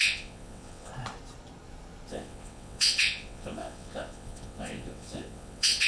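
Handheld dog-training clicker clicked three times, about three seconds apart, each a sharp double click, marking the puppy's correct behaviour before a food reward.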